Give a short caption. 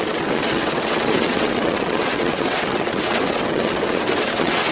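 Aerial fireworks display in a dense barrage, with many bursts going off in quick succession without a break at a steady loudness.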